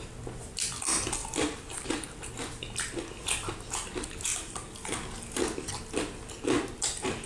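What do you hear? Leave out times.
Close-miked eating sounds: a man chewing mouthfuls of rice from a hand-eaten meal, with many small wet mouth clicks and smacks.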